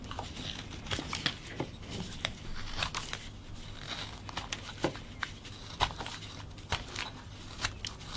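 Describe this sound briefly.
Whittling knife slicing shavings off a wooden block by hand, an irregular run of short crisp cuts as the sides are tapered.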